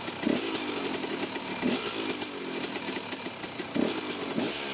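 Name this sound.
dirt bike engine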